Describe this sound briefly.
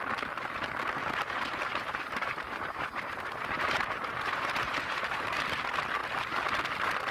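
Steady rushing wind and road noise from riding a Yamaha Lexi scooter at speed, with no distinct engine note.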